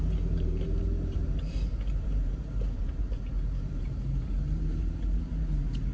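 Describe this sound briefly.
Steady low rumble inside a parked car, with scattered small clicks and smacks of someone eating fried chicken wings.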